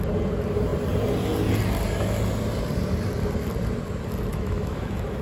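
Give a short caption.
Wind rushing on the microphone and road traffic noise during a bicycle ride on a road at night.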